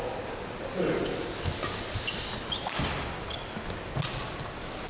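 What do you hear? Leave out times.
Badminton rally.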